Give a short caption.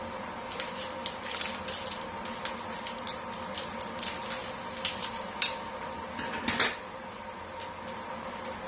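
Dry misua noodles being pulled from their paper wrapper and dropped into a pan of soup: crinkling of the wrapper and light crackles throughout.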